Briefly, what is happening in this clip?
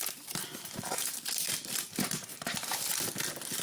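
Plastic shrink wrap being picked at, torn and peeled off a sealed trading-card box by hand: an irregular run of crinkling and crackling, with a few sharp snaps of the plastic.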